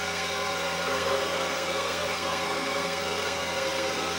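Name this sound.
wood lathe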